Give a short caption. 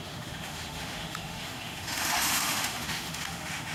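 A vehicle engine idling steadily.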